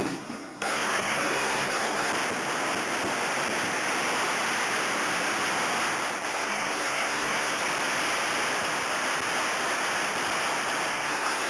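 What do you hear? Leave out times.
Firecrackers going off: a few separate bangs.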